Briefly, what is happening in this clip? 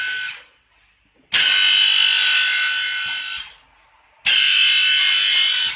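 A two-row multi-spindle drilling machine for wood panels runs through repeated drilling cycles.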